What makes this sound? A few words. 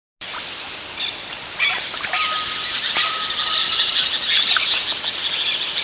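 rainforest ambience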